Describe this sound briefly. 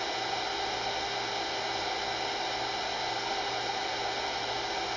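Heat gun blowing steadily to dry wet watercolour paint on paper.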